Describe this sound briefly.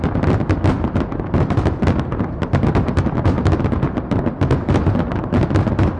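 Fireworks barrage.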